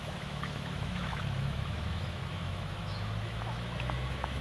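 A low, steady motor hum whose pitch shifts slightly about a second in, with faint short ticks scattered above it.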